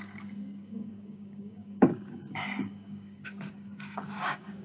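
Close-miked eating-and-drinking handling sounds. There is a swallow at the start, then an aluminium drink can is set down with a sharp knock about two seconds in, the loudest sound. A short breathy noise follows, and clicks and squishes come near the end as the burger is lifted from the polystyrene box, all over a steady low electrical hum.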